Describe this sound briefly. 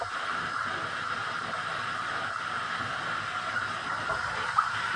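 Water running from a bath tap into a filling bathtub, a steady hiss.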